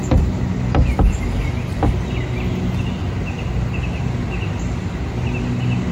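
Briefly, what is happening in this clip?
Outdoor background.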